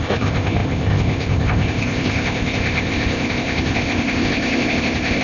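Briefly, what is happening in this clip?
Consul 16 kg top-load washing machine spinning its basket: a steady motor hum and drum whir.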